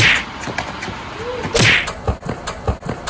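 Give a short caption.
Pillows swung hard and thudding against bodies in a pillow fight.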